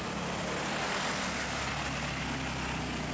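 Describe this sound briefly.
Heavy diesel trucks passing on a highway: steady engine drone with tyre and road noise.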